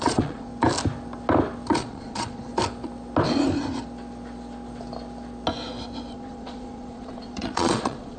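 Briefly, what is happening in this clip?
Chef's knife chopping celery on a wooden cutting board.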